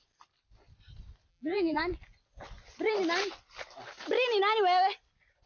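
A woman's raised voice in three loud, high cries with a wavering pitch, about one and a half, two and a half and four seconds in.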